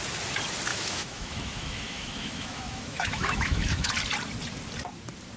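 Water splashing and dribbling as hands wash and lift goat intestines in a metal basin of water, with a cluster of splashes about two and a half to three and a half seconds in.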